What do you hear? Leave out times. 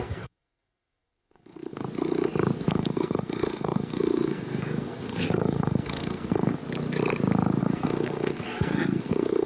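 A kitten's single meow falling in pitch. After a short pause comes a stretch of uneven, close rumbling with scattered clicks, and after another short gap a cat's steady, rhythmic purr.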